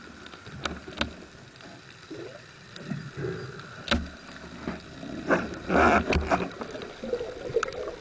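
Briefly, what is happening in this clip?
Underwater sound through a speargun-mounted camera.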